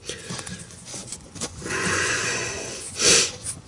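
Nylon cable tie being pulled tight through its ratchet, giving a buzzy zipping sound lasting about a second midway, after a few small clicks of handling, with a short louder burst of noise near the end.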